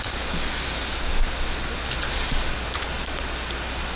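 A few faint, scattered clicks of computer keys, over a low steady hum.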